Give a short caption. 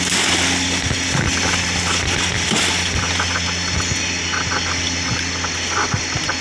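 Dry leaves and stalks rustling and snapping as plants are pulled and handled in undergrowth.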